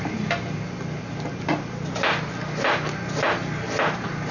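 Knife chopping on a cutting board: a couple of light knocks at first, then sharp, steady chops about every 0.6 seconds through the second half.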